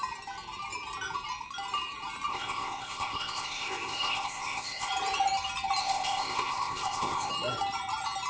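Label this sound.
sheep bell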